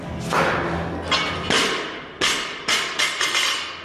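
A loaded steel barbell, a 45-lb bar with 45-, 10- and 5-lb plates on each side, rattles as it comes up from the squat and is driven overhead. It is then dropped onto rubber flooring: a loud crash a little under two seconds in, followed by several quicker bounces and clanks of the plates, each smaller than the last.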